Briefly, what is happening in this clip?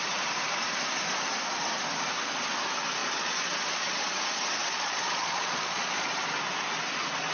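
Marx tinplate toy diesel train running: a steady whirring, rattling hiss of its electric motor and metal wheels on three-rail tin track, swelling louder a few times as it passes close.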